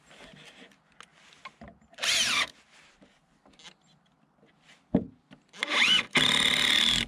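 Cordless drill-driver driving screws into treated lumber to fasten a picnic-table bench board to its cross piece: a short run about a third of the way in, a knock, then a longer run near the end, each spinning up with a rising whine.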